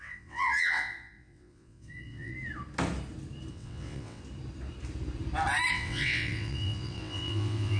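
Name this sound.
lory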